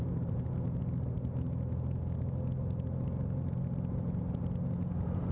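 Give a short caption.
1964 MGB roadster's 1.8-litre four-cylinder engine under way.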